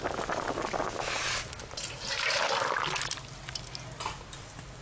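Hot fish broth sloshing and splashing as boiled fish pieces are ladled out of a wok and poured into a steel bowl, with small clicks of the ladle at first and the loudest pour about halfway through.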